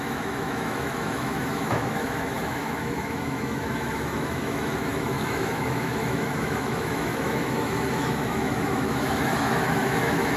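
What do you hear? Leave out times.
Propane jet burner running at a high flame under a large boil pot.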